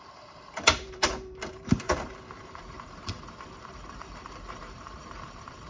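Sanyo M-X650K boombox's cassette deck piano-key transport buttons clunking, four sharp clicks in quick succession about half a second in. Then the faint steady whir and light ticking of the cassette mechanism winding the tape fast.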